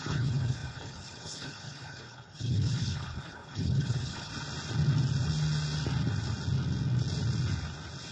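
Effects pedal on its first test, putting out loud, harsh distorted noise with a low throbbing that swells and dips irregularly.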